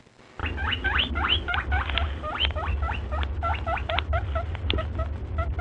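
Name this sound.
birds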